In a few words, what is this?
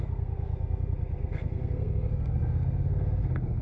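motorcycle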